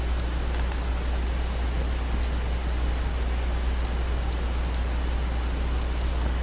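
Computer mouse button clicks, scattered and often in quick pairs, with one sharper click about six seconds in, over a steady low hum.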